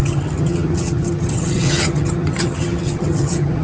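Stiff cardboard trading cards sliding against each other as a stack is thumbed through, a run of soft quick scraping flicks that stops shortly before the end, over a steady low hum.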